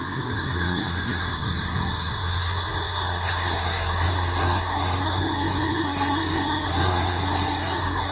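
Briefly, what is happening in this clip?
Sonalika DI-50 RX tractor's diesel engine running steadily under load while it pulls a rotary tiller through dry field soil.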